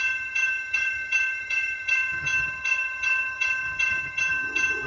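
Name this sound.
crossing bell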